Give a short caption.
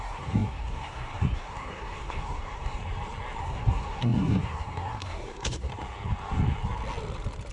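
Electric mountain bike climbing a rough, stony trail.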